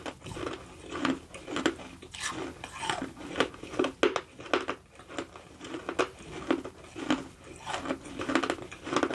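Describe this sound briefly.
Close-up chewing of baked edible clay.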